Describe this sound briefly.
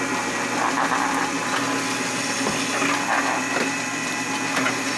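Drill press running steadily while a chamfer cutter deburrs the drilled holes of a floating brake rotor, with short scraping cuts at intervals.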